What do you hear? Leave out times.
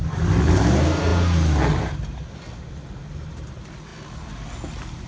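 Jeep Wrangler TJ engine revving up and down in repeated bursts as it crawls through axle-twister dips, with wind buffeting the microphone.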